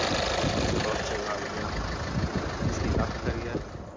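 Skoda TDI diesel engine running at idle with the bonnet open, with a steady clatter of short knocks. It has just been brought back to life with jump leads.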